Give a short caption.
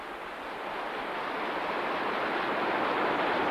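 Steady rushing noise in the open air.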